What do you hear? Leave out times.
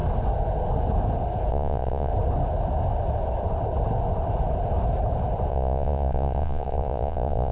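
Passenger train carriage running at speed, heard at the carriage window: a steady rumble of wheels on rails mixed with rushing air.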